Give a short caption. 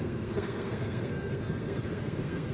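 Double-stack intermodal container well cars of a freight train rolling past: a loud, steady rumble of steel wheels on rail with clickety-clack over the joints. A thin, steady high-pitched tone runs under it.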